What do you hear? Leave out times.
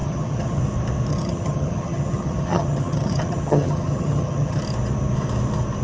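A few faint metallic clicks of a 3/4-inch wrench working a bolt loose on a tractor's light bracket, over a steady low hum.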